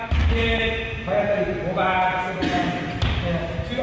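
One sharp strike with a heavy thud on the gym floor about a third of a second in: a kendo demonstration hit, a shinai strike with a stamping step. Men's voices run around it.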